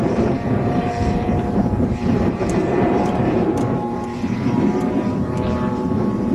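Quarter-scale RC Extra 300S aerobatic plane in flight, its DL-50 two-stroke gasoline engine and propeller droning steadily, the pitch shifting slightly as it manoeuvres.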